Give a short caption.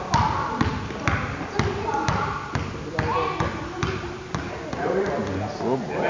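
A basketball bouncing on a hardwood gym floor, irregular thuds as children dribble and play, with voices chattering around the court.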